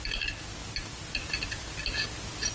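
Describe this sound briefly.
Steel knife and fork clinking and scraping on a china plate as a steak is cut and eaten.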